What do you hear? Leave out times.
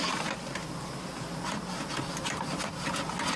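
Irregular clicks, snaps and rattles of plastic clips, trim and wiring being handled by hand inside a stripped pickup-truck door.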